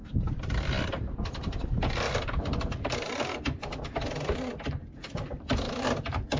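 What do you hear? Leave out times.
A sailboat's halyard winch being cranked with a winch handle to hoist the mainsail, its pawls clicking in a rapid run with each turn.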